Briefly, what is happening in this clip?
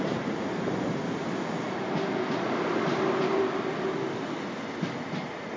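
Class 57 diesel locomotive pulling away under power.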